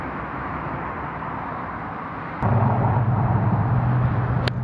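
A golf club striking the ball on a tee shot: one sharp click near the end. Under it, a steady low hum sets in suddenly about halfway through.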